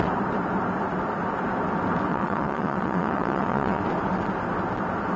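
Steady engine and road noise inside the cabin of a kei one-box van driving at an even speed, with a faint steady hum under it.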